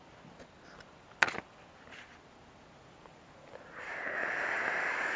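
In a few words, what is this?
vape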